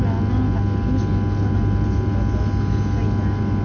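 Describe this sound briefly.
Steady electrical hum inside a high-speed EMU passenger carriage standing at the platform, a low drone with several steady whining tones above it from the train's onboard electrical and air-conditioning equipment.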